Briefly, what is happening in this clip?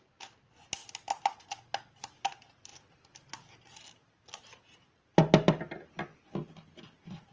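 Small yellow plastic toy tea-set pieces (teapot, spoons, forks) being handled and set down on a table: irregular light clicks, taps and scrapes with a few louder knocks.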